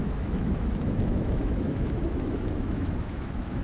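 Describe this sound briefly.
Heavy rain in a cyclone storm, with strong wind gusting against the microphone as a low rumble.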